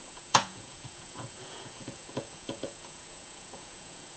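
Mechanism of an opened uPVC door lock gearbox being worked by hand, its metal parts clicking as the rods are driven in and out. There is a sharp click about half a second in, a run of lighter ticks, and another sharp click near the end.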